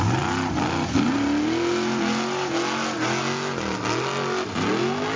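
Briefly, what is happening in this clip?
Formula Offroad buggy's engine revving hard, its pitch rising and falling over and over as the throttle is worked to climb a steep gravel wall, with scattered sharp clatters.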